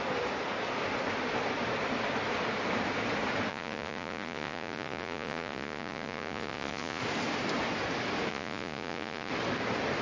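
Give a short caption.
Heavy rain from the approaching typhoon falling steadily on the ground, roofs and the flooded field, a dense even hiss with no let-up.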